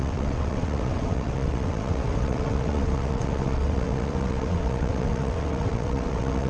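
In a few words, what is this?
fire engine siren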